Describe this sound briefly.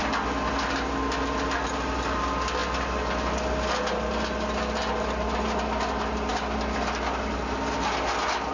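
ASA-LIFT GB-100 green bean harvester running, a steady mechanical hum with constant tones, as its tined picking drum strips the bean plants.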